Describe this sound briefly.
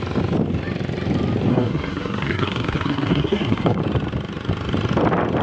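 Steady engine and road noise of a moving vehicle driving along a street.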